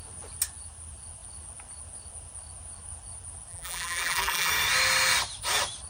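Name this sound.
power drill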